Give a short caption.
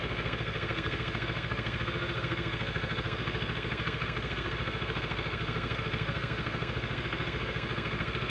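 Motorcycle engine idling steadily while the bike stands still.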